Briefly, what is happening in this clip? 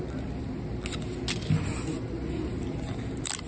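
Cardboard pull-tab tickets being torn open by hand: irregular sharp snaps, crackles and paper rips as the tabs are pulled back and the cards handled. Under them runs a steady low hum.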